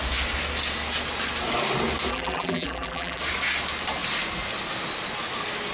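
Handling noises from a taped root-over-rock bonsai in its pot being turned: scrapes and knocks loudest around the middle, over a low rumble.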